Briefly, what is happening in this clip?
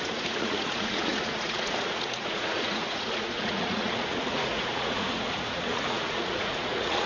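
A swimmer's arm strokes and kicks splashing through pool water in a steady wash.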